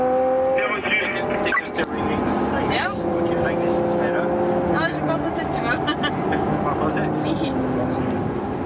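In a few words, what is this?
car engine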